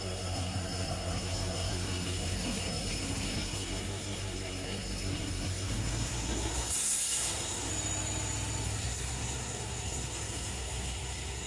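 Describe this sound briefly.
Indian Railways WDP4D diesel locomotive running under load as it moves the train, its engine hum steady with a high turbocharger whine.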